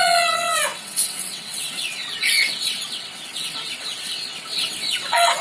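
Chickens calling: a rooster's crow ending with a slight fall in pitch about a second in, faint scattered clucks from the flock, and another loud burst of crowing starting near the end.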